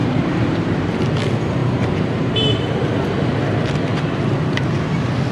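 Steady road traffic noise from passing vehicles, with a brief high-pitched beep about two and a half seconds in.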